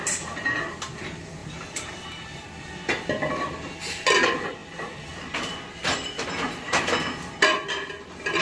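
Repeated metal clinks and clanks from the iron plates on a loaded barbell rattling during back squat reps. The loudest knocks come about 4 s in and about 7 s in.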